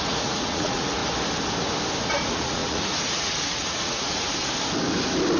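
Diced duck meat sizzling loudly in a hot, oiled wok with shiitake, stirred with a metal ladle over a gas wok burner.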